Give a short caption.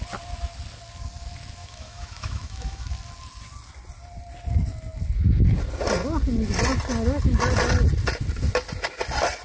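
Wind rumbling on the microphone, with faint voices or short calls coming and going and scattered light clicks.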